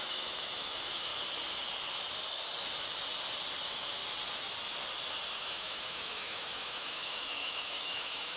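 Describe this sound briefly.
Sidewinder circular saw with a Bosch 7-inch segmented diamond blade cutting wet through a concrete floor slab.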